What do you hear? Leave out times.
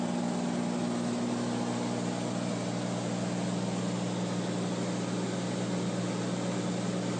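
Beechcraft Bonanza's six-cylinder piston engine and propeller heard from inside the cockpit: a steady, loud drone with a few low tones that barely change.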